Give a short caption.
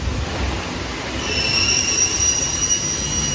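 Copper wire bunching machines and their pay-off spools running.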